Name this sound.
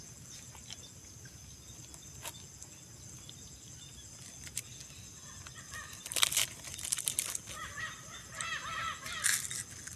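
bird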